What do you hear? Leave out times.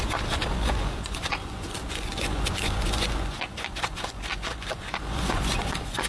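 Food preparation on a wooden cutting board.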